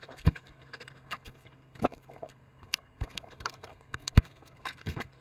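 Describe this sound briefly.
Hands handling and pulling apart a motorcycle instrument-cluster wiring harness.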